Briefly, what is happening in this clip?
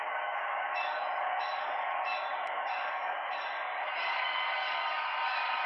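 HO-scale model train running out of view on the layout.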